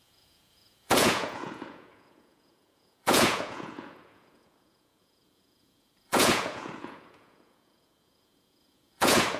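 Four single rifle shots from an AR-style rifle fired from the prone position, spaced two to three seconds apart. Each is a sharp crack with a short echo trailing off: slow, aimed fire in a five-shot zeroing group.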